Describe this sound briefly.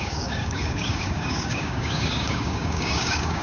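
Axial Capra RC rock crawler crawling over stone, its Hobbywing Fusion 1800kv brushless motor giving a few short rising whines as the throttle is fed in, with tyres and chassis scraping and clicking on the rocks. A steady low rumble lies underneath.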